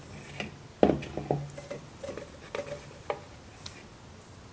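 A small pan knocking and scraping against a plastic funnel as powdered smoke compound is poured and shaken through it into a projectile: a string of light, irregular taps and knocks, the loudest about a second in.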